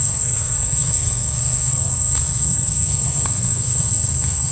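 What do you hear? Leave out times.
Insects shrilling in the surrounding forest: one steady, unbroken high-pitched tone, over a low steady rumble.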